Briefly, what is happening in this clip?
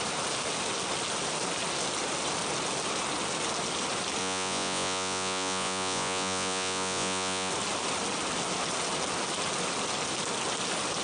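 Steady rain ambience: a constant, even patter of many drops that does not let up or change.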